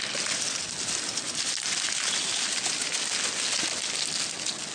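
Dry grass and twigs crackling and rustling as a mesh yabby net of freshly caught yabbies is tipped out onto the ground and the yabbies scrabble about in it. A dense, irregular run of small clicks and crinkles.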